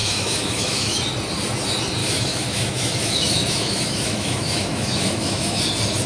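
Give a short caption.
Steady low background hum with a faint, even rubbing noise over it; no speech.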